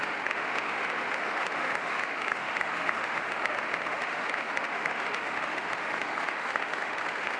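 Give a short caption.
Audience applauding, a dense, steady clapping that holds at an even level throughout.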